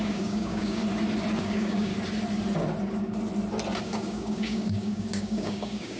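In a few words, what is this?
kitchen sounds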